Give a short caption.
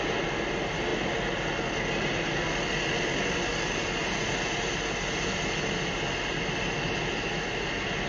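Steady city street traffic noise, an even rush with no distinct events.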